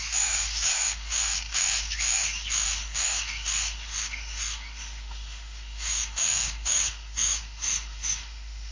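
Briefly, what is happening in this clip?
A roosting colony of swiftlets twittering, with dense, rapid, high chirps repeating over and over. This is the 'suara inap' roosting call played in swiftlet houses to draw birds in to roost and settle. A steady low hum runs underneath.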